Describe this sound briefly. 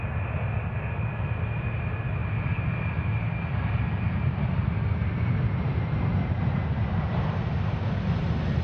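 Boeing 747 jet engines heard close up during landings.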